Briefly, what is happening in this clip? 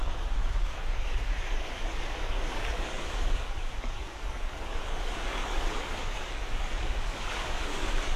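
Wind-driven waves breaking along a lake shore.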